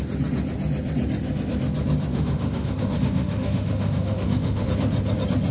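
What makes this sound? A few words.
engine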